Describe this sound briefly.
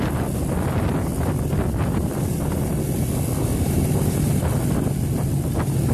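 Dirt bike engine running steadily at trail-riding speed, with wind rushing over the microphone.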